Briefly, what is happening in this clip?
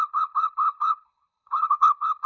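Zebra dove (perkutut) cooing.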